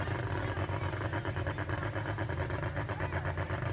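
A competition pulling tractor's engine running loud and steady, with a fast, even pulse.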